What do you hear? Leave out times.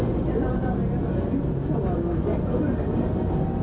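Running sound of a JR Shikoku 7000 series electric train with its original Hitachi GTO-VVVF inverter.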